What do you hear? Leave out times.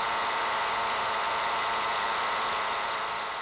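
Taplin Twin 15 cc two-cylinder model diesel engine running steadily on a test stand, a loud, dense buzz.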